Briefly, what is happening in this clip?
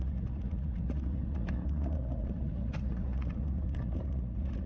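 Mountain bike ridden fast on a trail, heard through a GoPro: steady wind rumble on the microphone and tyre noise on the ground, with frequent sharp clicks and rattles from the bike over rough ground.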